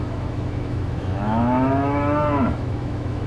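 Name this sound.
cow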